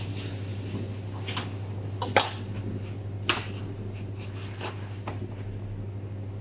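Light handling sounds of a plastic scraper and a cloth piping bag being filled with pistachio dough over a metal tray: about five short sharp clicks and taps, over a steady low hum.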